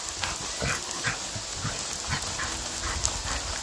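A dog sniffing and scuffing in loose dirt as it noses at a rock: a string of short, irregular faint sniffs and scrapes.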